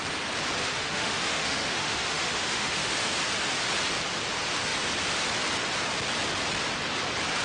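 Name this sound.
static noise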